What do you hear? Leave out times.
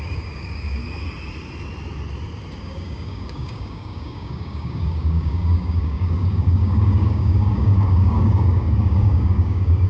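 Low-floor trams running on street track: a low rumble of steel wheels on the rails with the whine of the traction motors.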